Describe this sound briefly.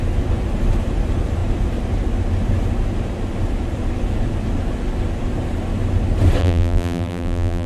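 Inside the driver's cab of a MAN Lion's City city bus with a biogas engine, driving at speed on a snow-covered road: a steady low rumble of engine and road noise.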